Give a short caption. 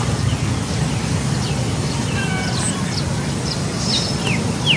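Birds chirping in the background.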